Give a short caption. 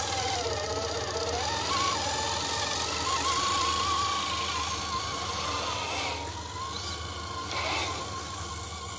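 Electric motors and geartrains of 1/10-scale RC rock crawlers whining as they climb through snow, the pitch wavering up and down with the throttle.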